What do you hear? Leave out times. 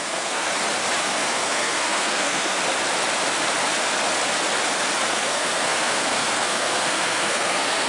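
Waterfall rushing in a steady, even roar of water.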